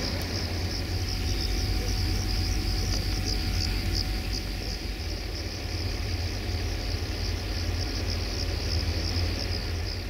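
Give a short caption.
Crickets chirping steadily, a continuous high-pitched trill, over a low, steady rumble.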